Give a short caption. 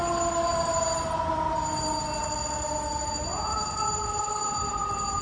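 Fire engine's siren with its pitch falling slowly.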